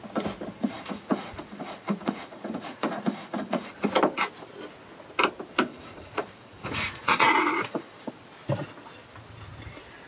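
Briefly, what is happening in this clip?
Hand screwdriver turning wood screws in wooden trim strips, a run of small scraping clicks.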